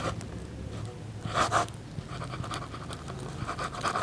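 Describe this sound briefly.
Pen scratching across paper as a cursive signature is written, faint, in a run of quick strokes and loops.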